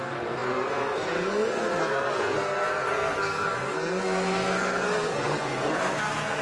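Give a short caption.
Several small-engined autocross cars of the up-to-1600 cc standard class racing together on a dirt track, their engines revving at once with pitches climbing and falling as they accelerate and shift.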